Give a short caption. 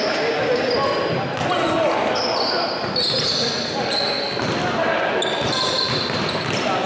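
Live indoor basketball game: players' voices calling out and chattering, with a basketball bouncing on a hardwood court, echoing in a gymnasium.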